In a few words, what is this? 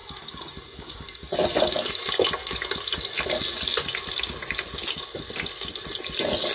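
frying food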